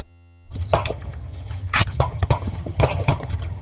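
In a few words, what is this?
rifle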